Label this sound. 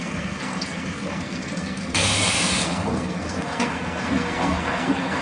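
washing machine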